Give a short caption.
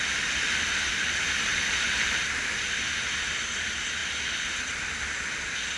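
Riding a motorcycle at road speed: steady wind rush and road noise with the engine running underneath.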